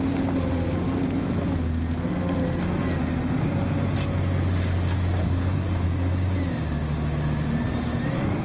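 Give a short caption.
Cat 385C excavator's C18 diesel engine running under hydraulic load as the bucket digs.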